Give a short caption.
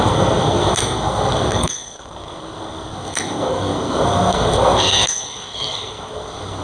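A handheld lighter being struck and let go again and again, five sharp clicks with a soft hiss between them, its flame sealing the cut edges of a piece of felt.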